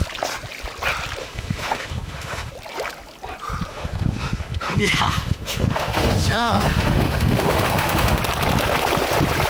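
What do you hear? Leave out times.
Water splashing and sloshing as a person wades through knee- to shin-deep lake water with a dog moving alongside.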